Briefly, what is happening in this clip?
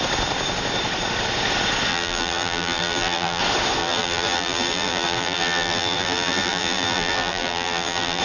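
Boeing CH-47F Chinook running on the ground with its tandem rotors turning: steady, loud rotor noise with a constant high whine from its twin T55 turboshaft engines.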